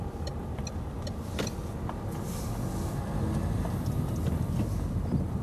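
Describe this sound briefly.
Car being driven along a road, a steady low rumble of engine and tyres heard from inside the car.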